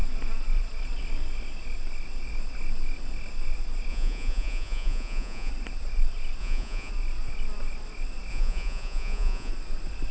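Night insect chorus: crickets chirping in a fast, even pulse, with several higher continuous trills, over a steady low rumble.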